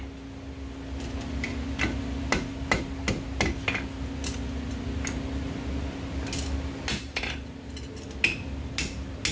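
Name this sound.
hammer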